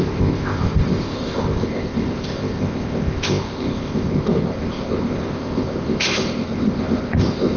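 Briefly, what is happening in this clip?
A steady low mechanical rumble with a faint hum.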